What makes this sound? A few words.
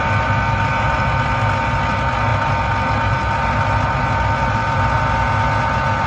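antenna rotator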